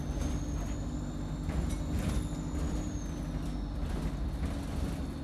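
Inside an ADL Enviro 200 single-deck bus: the diesel engine drones steadily, with a faint high whine that rises and then falls away, and a couple of knocks or rattles from the body about one and a half seconds in.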